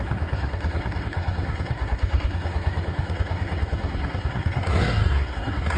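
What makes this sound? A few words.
motorcycle engine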